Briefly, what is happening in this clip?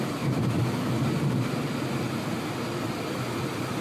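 Steady low rumble of a car driving, heard from inside the cabin.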